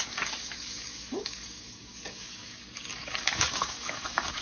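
Meat sauce simmering in a pot with a faint sizzle, and a few scattered light taps and clicks of kitchen utensils and containers as sugar is added to it.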